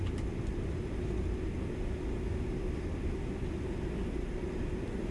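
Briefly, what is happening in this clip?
Cabin noise of a jet airliner taxiing, heard from inside the cabin: a steady low rumble from the idling jet engines and rolling gear.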